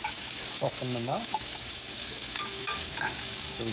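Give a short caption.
Food sizzling in pans on an electric stove, a steady hiss, while a metal utensil stirs in a saucepan with scattered clinks and scrapes against the pan.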